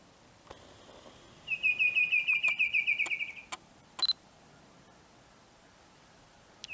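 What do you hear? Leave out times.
Bicolored antvireo singing.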